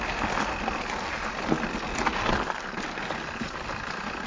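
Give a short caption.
Mountain bike rolling down a dirt trail: a steady rush of tyre noise.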